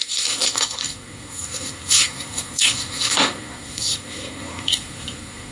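Foil wrapper of a Pokémon booster pack being handled and torn open, cards slid out: a few short crinkles and snaps, the sharpest about three seconds in.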